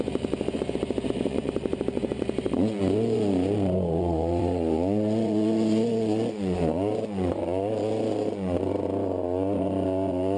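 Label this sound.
motorcycle engine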